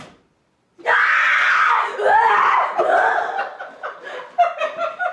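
A child screams in fright, suddenly and loudly, about a second in, then laughter follows toward the end.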